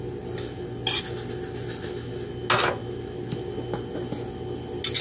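A metal spoon clinking and scraping against a glass measuring cup and a foil baking pan as melted butter is spooned over rolls. A few separate clinks, with the loudest two near the end.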